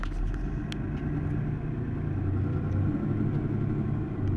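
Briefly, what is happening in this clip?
Mercedes-Benz Citaro city bus's rear-mounted diesel engine idling steadily.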